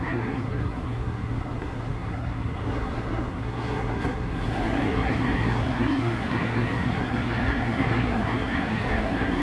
In the fishing port
Zoom H2n MS+XY